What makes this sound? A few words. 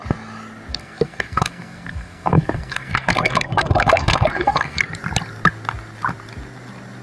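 water splashing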